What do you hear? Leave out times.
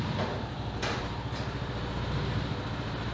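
Single-cylinder engine of a 2022 Kawasaki KLR 650 running at low revs as the motorcycle is ridden slowly up onto a motorcycle lift.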